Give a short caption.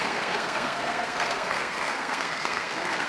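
Audience applauding steadily for a dog being presented in the show ring.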